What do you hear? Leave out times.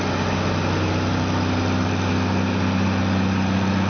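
CAT 160M motor grader's diesel engine running steadily as the machine drives and turns.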